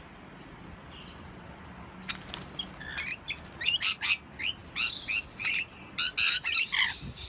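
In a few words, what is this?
lorikeet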